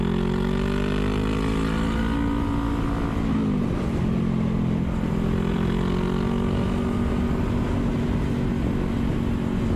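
Motorcycle engine under way, its pitch climbing steadily for about three and a half seconds, then dropping sharply at an upshift and holding steady as the bike cruises. A constant low wind rumble runs underneath.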